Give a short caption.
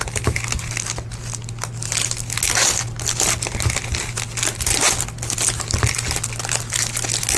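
Wrapping of 2017 Topps Chrome hobby boxes and card packs crinkling and tearing as it is ripped open by hand, in quick, irregular crackles. A steady low hum runs underneath.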